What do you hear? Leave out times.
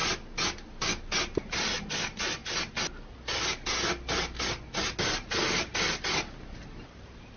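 Aerosol spray-paint can hissing in many short, quick bursts as grey paint goes onto small toy-boat parts.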